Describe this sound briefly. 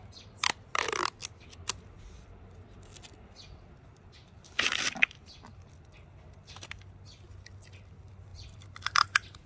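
Plastic grafting tape being pulled off its roll and stretched around a graft.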